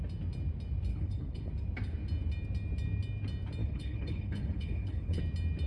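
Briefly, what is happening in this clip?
Freight train of tank cars rolling past: a steady low rumble of wheels on rail, with thin high-pitched tones that come and go.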